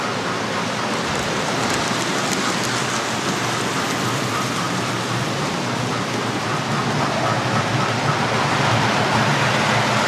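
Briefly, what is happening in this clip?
Several model railway trains running around the layout: a steady rushing whir of small electric motors and wheels on the metal track.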